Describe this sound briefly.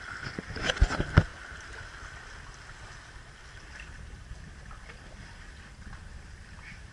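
Sea water lapping and sloshing against a kayak and the rocks close to the waterline, with scattered small splashes and knocks.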